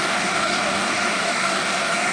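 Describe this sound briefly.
Food processor motor switched on at low speed and running steadily, its dough blade mixing cracker dough as cold water is added through the lid's feed opening.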